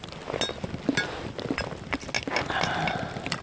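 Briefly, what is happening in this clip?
Camp cooking gear and food packaging being handled.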